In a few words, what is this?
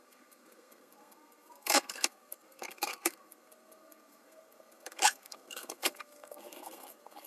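hand sanding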